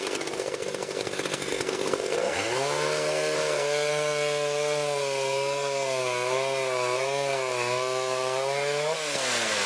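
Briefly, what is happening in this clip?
Two-stroke chainsaw cutting through fallen tree limbs.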